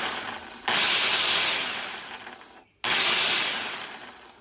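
Compressed air blown in three hissing blasts into an electric chainsaw's opened motor housing to clear out cobwebs and sawdust. Each blast starts sharply, fades, then cuts off.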